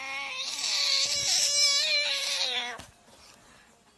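A cat yowling in a long, wavering growl-yowl with ears pinned back, a defensive warning. It swells in the middle and stops abruptly about three seconds in.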